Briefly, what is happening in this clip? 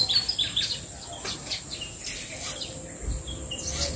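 Small birds chirping now and then, over a steady high hiss.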